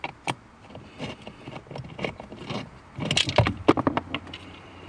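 2011 Chevy Silverado accelerator pedal assembly being worked loose and pulled off its mounting surface, with a string of light plastic clicks and rattles that are busiest about three seconds in.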